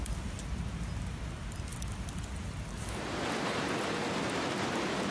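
A few faint scattered clicks, then about two and a half seconds in, the steady hiss of a wood fire burning in a metal fire stand, with logs over glowing embers.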